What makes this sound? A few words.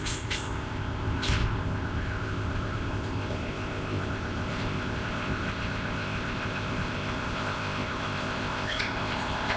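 tractor engine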